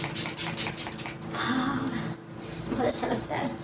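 A fine-mist pump spray bottle spritzed at the face several times, in short hissing puffs, then one longer soft hiss.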